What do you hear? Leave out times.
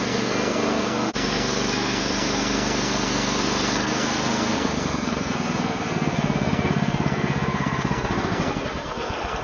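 Woodland Mills HM-126 portable bandsaw mill running under power as its band blade saws along a white oak log: a loud, steady engine drone.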